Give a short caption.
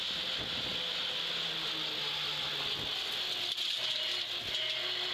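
Mk2 Ford Escort rally car's engine running hard, heard from inside the cabin, its note breaking off and picking up again several times. Several knocks from the car's body and suspension as it crosses bumps.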